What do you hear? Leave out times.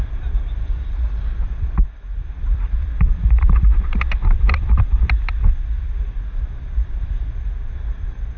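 Wind buffeting a helmet-mounted action camera's microphone while riding a bicycle, a steady deep rumble.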